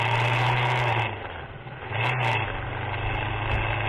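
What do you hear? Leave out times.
Motorcycle engine pulling away and accelerating, rising in pitch.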